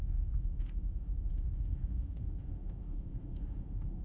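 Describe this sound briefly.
Low, steady rumble of wind and sea water around a small outrigger boat on open water, with faint clicks now and then.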